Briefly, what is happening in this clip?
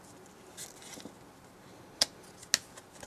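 Knife being worked in and out of a Kydex sheath: several sharp plastic clicks as the blade snaps into the sheath's retention, with light handling rustle between.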